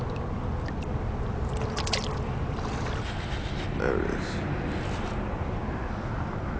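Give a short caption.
Steady low wind and water noise around a wading angler.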